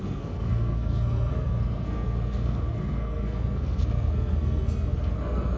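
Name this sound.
ambient rumble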